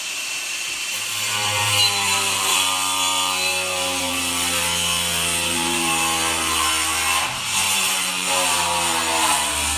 Grinder at work cutting wood